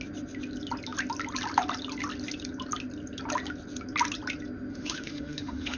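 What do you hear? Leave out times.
Metal pedicure tools working a thick big toenail: small, irregular clicks and scrapes of the pick and nippers on the nail.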